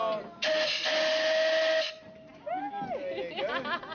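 Steam launch's whistle blown once for about a second and a half: one steady tone over a rush of steam hiss, starting about half a second in and cutting off sharply.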